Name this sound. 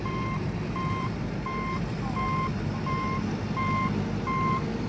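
reversing alarm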